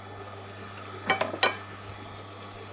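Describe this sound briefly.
Angel 8500 stainless-steel twin-gear slow juicer running with a steady low hum as kiwi is pressed through its gears.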